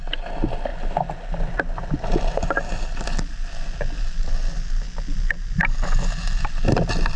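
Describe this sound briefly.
Shallow seawater sloshing and gurgling, with many sharp knocks and clicks throughout.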